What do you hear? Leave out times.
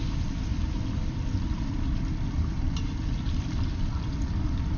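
Cornmeal cou cou being stirred in a pot on the stove: a steady frying-like hiss with a few sharp knocks of the spoon against the pot, over a loud, steady low hum of kitchen ventilation.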